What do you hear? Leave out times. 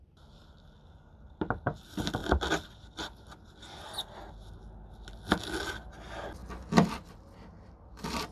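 Kitchen knife chopping fresh wild garlic (ramsons) leaves on a cutting board. A few uneven cuts come first.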